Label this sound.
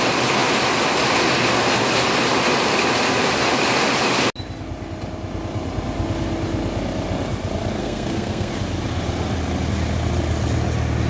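rain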